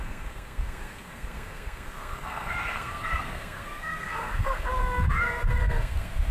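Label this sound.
animal call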